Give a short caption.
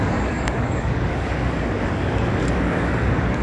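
Steady outdoor background noise of road traffic and the fast-flowing, flooded river.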